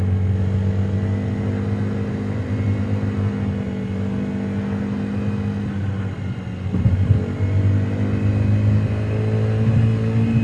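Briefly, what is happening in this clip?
Honda Today 50cc scooter's single-cylinder four-stroke engine running on the road, heard muffled from inside the under-seat storage compartment.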